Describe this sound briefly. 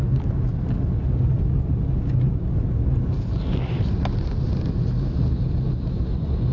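Car driving on a dirt road, heard from inside the cabin: a steady low drone of engine and tyres.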